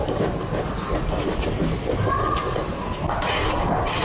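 Close-miked chewing: steady, irregular wet clicks of a mouthful of braised pork belly and rice being chewed. A short squeak comes about two seconds in. Near the end there is a brighter hissy burst as rice is shoveled from a glass bowl into the mouth with chopsticks.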